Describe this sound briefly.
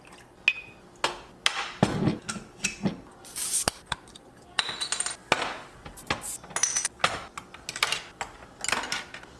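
Clinks and clatter of copper mugs, a glass and bottles being picked up and set down on a kitchen counter while cocktails are mixed. The sounds come as a string of short, separate knocks and rattles.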